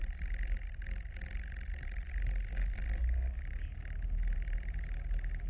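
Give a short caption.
Piper Warrior's four-cylinder piston engine running steadily at low taxi power. It is heard first inside the cabin.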